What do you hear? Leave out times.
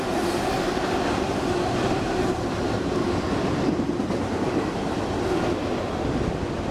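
Intermodal freight train's double-stack container cars rolling past underneath: a steady, loud noise of steel wheels running on the rails.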